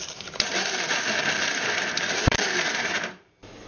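Electric mixer grinder running with its small steel chutney jar, grinding dry garlic chutney with a gritty rattle. It starts about half a second in, runs steadily for about two and a half seconds, then is switched off and dies away.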